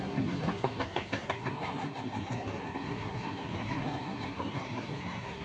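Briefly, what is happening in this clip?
Passenger coaches of an express train running past at speed, their wheels clattering rhythmically over the rail joints.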